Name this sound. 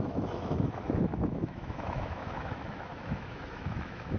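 wind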